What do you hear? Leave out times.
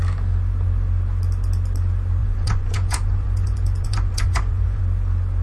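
Typing on a computer keyboard: several quick bursts of key clicks with pauses between them, over a steady low hum.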